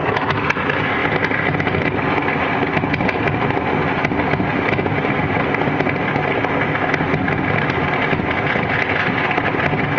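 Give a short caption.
Fireworks and firecrackers going off all over a city in a continuous barrage, countless small bangs and crackles merging into one steady din.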